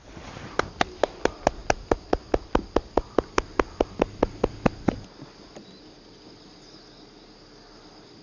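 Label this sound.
golf driver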